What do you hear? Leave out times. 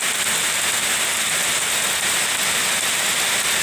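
Steady rushing hiss of heavy rain over a swollen, muddy waterfall in spate, with scattered small ticks of raindrops.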